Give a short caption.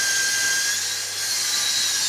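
Circular saw mounted upside down under a bench as a table saw, running steadily with a whine.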